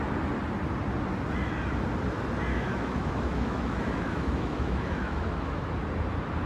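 Steady low outdoor rumble, with a bird giving several short, faint calls in the middle of the stretch.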